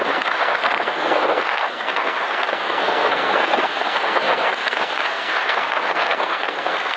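Steady rushing noise of wind and sea on the open deck of a moving ferry, rising and falling slightly without any distinct events.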